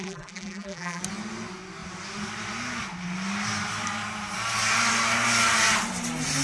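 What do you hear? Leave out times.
Drift car engine revving up and down over and over, with tyres squealing and skidding as it slides.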